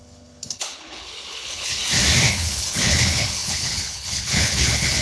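A couple of clicks, then the Chevrolet 454 big-block V8, newly converted to Holley Sniper EFI 2 throttle-body fuel injection, cranks and fires on its first start with the injection, coming up to a loud running rumble about two seconds in.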